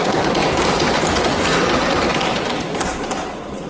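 Members of the house thumping their desks in welcome, a dense rattle of many knocks that thins out and fades near the end.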